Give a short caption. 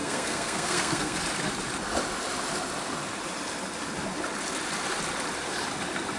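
Wind buffeting the microphone over the steady rush of sea surf, with a few short knocks.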